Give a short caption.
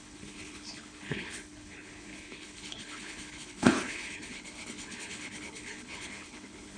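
Wax crayon rubbing back and forth on paper as number squares are coloured in, a faint continuous scratching, with a few light knocks.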